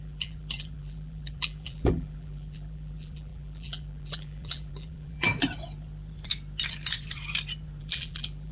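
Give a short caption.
Stainless steel garlic press crushing garlic cloves: a string of sharp metal clicks and clinks as the handles are worked and a small knife taps against the press.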